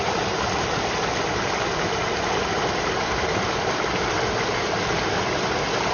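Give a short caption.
Shallow water pouring over a low rock ledge and rushing through a small rocky cascade: a steady rush of running water.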